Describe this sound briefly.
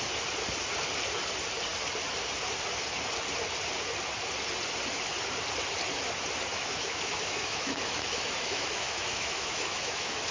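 Creek water flowing: a steady rush of running water.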